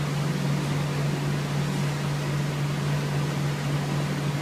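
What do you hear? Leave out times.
Electric steam generator heating its water: a steady hum over an even hiss, unchanging throughout.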